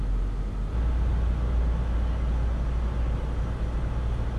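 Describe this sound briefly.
Boat engine running steadily underway, a deep continuous drone.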